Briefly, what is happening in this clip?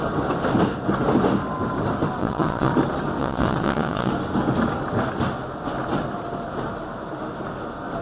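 R62A subway car running on an elevated steel line, heard from inside the rear car: a loud, steady rumble with rapid clatter of wheels over the rails.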